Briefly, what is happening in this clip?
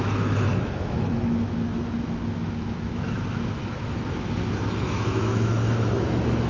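A procession of classic Rover cars driving past one after another, each engine note swelling and gliding in pitch as the car goes by over steady road and tyre noise.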